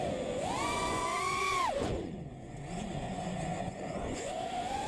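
Racing quadcopter's brushless motors and propellers whining. The pitch climbs and holds high under throttle, drops sharply about two seconds in as the throttle is cut, then rises again near the end, over steady rushing air noise.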